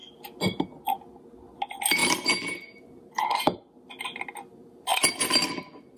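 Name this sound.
ice cubes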